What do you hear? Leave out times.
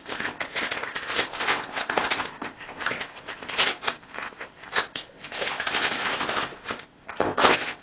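Plastic zip-lock bag crinkling and rustling as it is opened and handled, in irregular bursts with sharp crackles.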